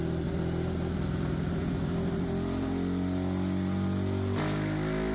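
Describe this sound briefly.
Modified single-cylinder Honda CG motorcycle engine, bored to 70 mm and running an open exhaust, pulled hard on a dynamometer.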